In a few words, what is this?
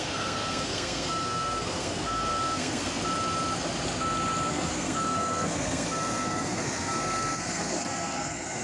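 bulldozer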